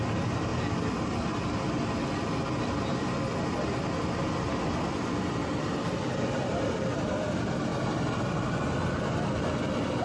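Steady street ambience: a continuous rumble of traffic with indistinct voices mixed in.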